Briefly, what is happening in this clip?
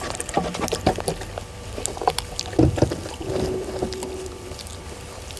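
Dry leaves and twigs crackling and rustling as a vervet monkey forages through leaf litter with its hands, in scattered small clicks and rustles.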